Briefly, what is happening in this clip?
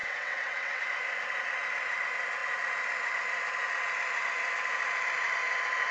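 The sound system of an MTH HO scale CSX diesel locomotive model sounds its multi-tone horn.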